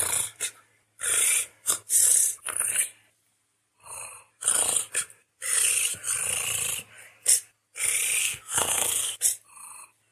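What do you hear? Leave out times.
A human voice reciting a passage in a purr-based constructed language.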